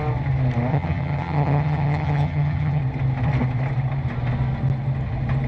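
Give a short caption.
Mitsubishi Eclipse race car's engine running hard under load, heard from inside the cabin, its pitch rising and falling with the throttle.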